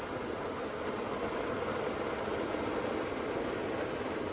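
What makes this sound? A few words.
rain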